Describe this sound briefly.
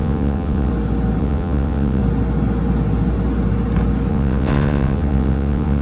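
Air fryer's fan running with a steady hum while it preheats.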